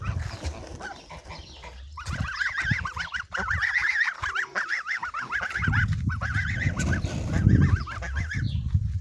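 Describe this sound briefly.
Domestic geese honking over and over, with other farmyard fowl calling around them; low rumbling sounds come and go underneath.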